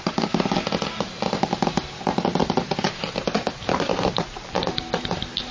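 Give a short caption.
Terrier-cross puppy eating from a plate.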